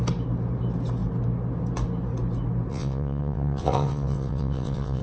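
Trading cards being handled: faint light clicks and rustles, with a slightly louder rustle about three and a half seconds in, over a steady low hum.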